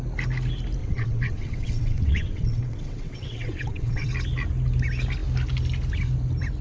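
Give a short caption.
Domestic ducks quacking in short calls on and off, over a steady low rumble.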